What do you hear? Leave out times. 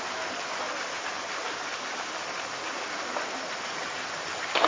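Polar bear biting and gnawing a thick green bamboo tube: sharp cracks and crunches of teeth on bamboo, a handful of times.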